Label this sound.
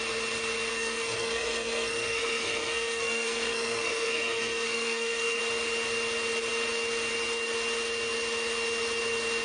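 blender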